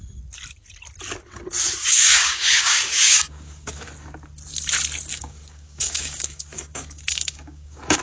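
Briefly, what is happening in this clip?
Stiff-bristled hand brush scrubbing back and forth across the surface of a cast black concrete step slab in quick rasping strokes. The strokes come in runs.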